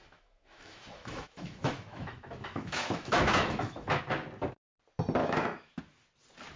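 A rapid series of heavy wooden thuds and bangs as a wooden bench is knocked over onto a wooden floor, breaking off briefly just after four and a half seconds in and then going on.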